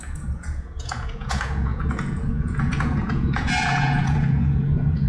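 Computer keyboard keys being typed in a quick run of keystrokes as a password is entered, over a low steady hum.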